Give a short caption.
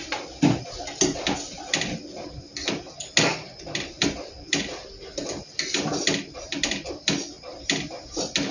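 Dishes, pots and cutlery being handled at a kitchen sink: irregular clinks and knocks.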